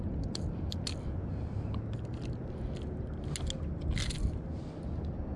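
Metal fishing pliers clicking and scraping against the treble hooks of a hard topwater lure as they are worked out of a bass's mouth: a scatter of sharp clicks around half a second in and again near three and a half seconds in, with a longer scrape just after, over a low rumble.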